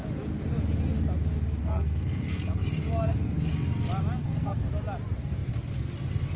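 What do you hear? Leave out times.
Low, steady rumble of passing car traffic.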